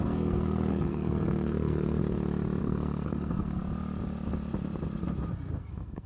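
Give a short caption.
Motorcycle engine running steadily under load up a steep climb.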